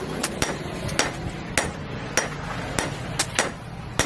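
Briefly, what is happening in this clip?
Hand hammer forging red-hot steel on a steel anvil post.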